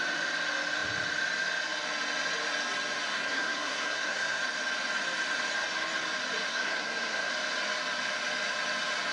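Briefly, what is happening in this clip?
Radio-controlled scale hydraulic excavator (Liebherr 960 model) working, its electric hydraulic pump whining steadily as the boom and bucket move.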